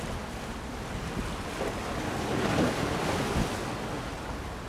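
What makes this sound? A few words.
wind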